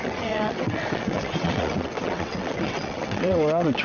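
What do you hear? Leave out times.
Hoofbeats of a team of draft horses pulling a sleigh along a snowy trail, over the low running rumble of the moving sleigh.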